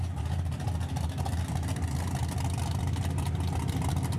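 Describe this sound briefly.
Two drag-racing cars' engines rumbling at the starting line, revved up and down a few times while staging.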